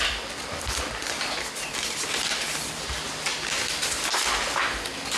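Paper rustling and small clicks as ballot envelopes are opened and the ballots unfolded, with a louder rustle about four seconds in.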